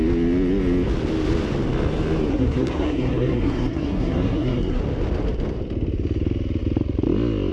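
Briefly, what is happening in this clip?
Yamaha dirt bike engine revving up and down as it is ridden, its pitch climbing and dropping many times over.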